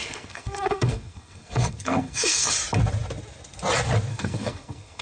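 A bullsnake hissing in a plastic trash can, with one loud hiss about halfway through. Several sharp knocks on the can sound around it.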